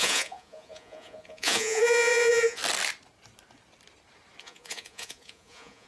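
Paper party blower blown: a flat, steady, reedy note about two seconds in that lasts about a second and is the loudest sound, after a faint short toot a second earlier. A laugh at the very start.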